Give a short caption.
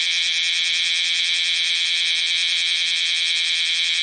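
Bear cicada (kumazemi) singing: a loud, continuous, high rasping buzz with a fast even pulse.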